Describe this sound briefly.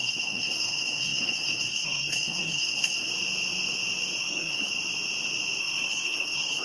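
A steady night chorus of crickets chirping without pause.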